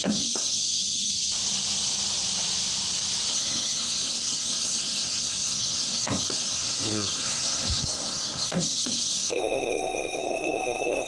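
Three shots from a traditional recurve bow: each a sharp snap of the string on release, followed a fraction of a second later by a fainter knock as the arrow strikes the target. Under them runs a steady high hiss.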